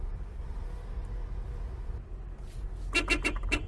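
Suzuki Carry kei truck's engine and road noise running low and steady in the cab, with a quick run of about five short toots on the horn about three seconds in.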